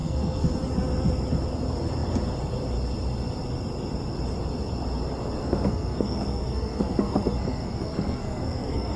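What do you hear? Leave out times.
Steady night background of crickets trilling over a low rumble.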